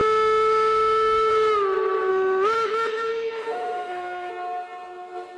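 Train whistle blowing a long, loud blast whose pitch creeps slightly up, then drops about two seconds in. It gives a couple of quick warbling toots and then holds on more quietly, with a sharp click shortly before the end.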